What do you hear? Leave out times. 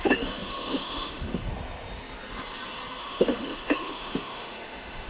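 Clay bricks being lifted off a stack and set down on a scaffold platform.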